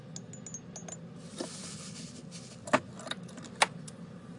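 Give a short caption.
Scattered taps and knocks of a metal measuring spoon against an enamel mug, with plastic-bag rustling as cocoa powder is scooped.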